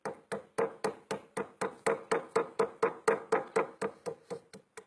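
Rubber mallet pounding frozen animal fat on a stone slab in quick, even blows, about four a second, the last few lighter, cracking the fat into small pieces to make sivo, the traditional grease for oars.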